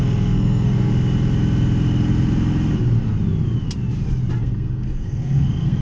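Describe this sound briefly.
Vehicle engine and tyre noise while driving along a paved road.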